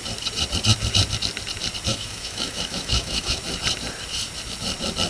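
Peeled crayon held sideways and rubbed back and forth over paper laid on a texture plate: a scratchy rasping in quick repeated strokes as the plate's pattern comes through.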